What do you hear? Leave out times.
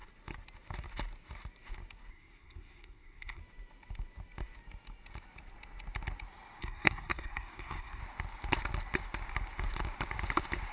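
Mountain bike ridden downhill on a dirt trail: tyres rolling over packed dirt and loose gravel, with frequent sharp rattles and knocks as the bike jolts over bumps. A low wind rumble sits on the camera microphone.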